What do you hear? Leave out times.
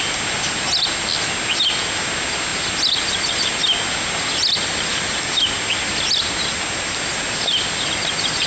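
A bird calling over and over.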